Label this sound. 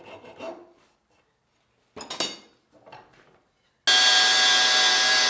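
angle grinder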